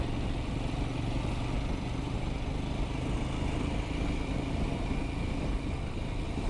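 A motorcycle engine running steadily on the move, under a heavy, even rumble of wind and road noise.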